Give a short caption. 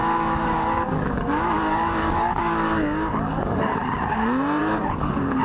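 Drift car engine revving up and down over and over as the throttle is worked, with the tyres squealing and skidding through the slides.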